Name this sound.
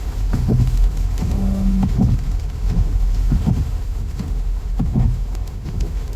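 windshield wipers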